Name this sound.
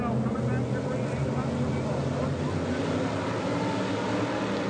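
race car engines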